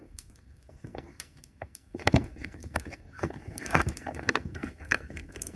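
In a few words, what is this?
food pouch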